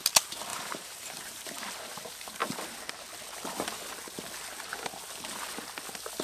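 Beer pouring from a can into a metal bowl of raw chicken legs, with the wet squelch and splash of plastic-gloved hands mixing the marinade. A couple of sharp clicks sound near the start.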